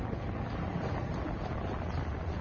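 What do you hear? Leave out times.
Wind buffeting the microphone, with a steady low rumble underneath.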